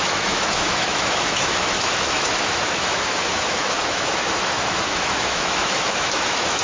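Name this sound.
rain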